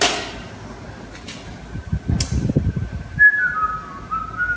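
A man whistles a short tune of a few stepping notes in the second half. Before it come a few light clicks and handling knocks as he picks up the slingshot.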